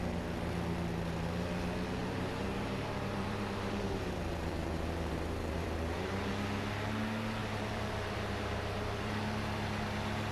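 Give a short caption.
Paramotor engine and propeller droning hard in flight, pitch swelling and easing several times as the throttle is worked.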